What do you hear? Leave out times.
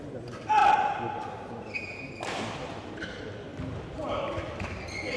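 Badminton play in a large, echoing sports hall: a run of sharp racket hits on shuttlecocks through the whole stretch, mixed with short, high shoe squeaks on the court floor.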